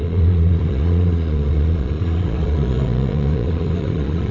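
Rock-crawling buggy's engine running at low revs under load as it climbs a boulder, the revs rising and falling slightly.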